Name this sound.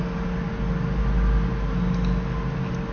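hum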